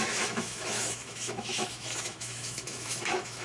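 Paper pages of a kit instruction booklet being handled and turned, rustling and rubbing, with one sharp page flap near the end, over a steady low hum.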